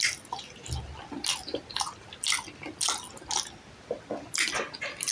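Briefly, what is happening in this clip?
A person chewing a mouthful of rice and boiled egg with curry.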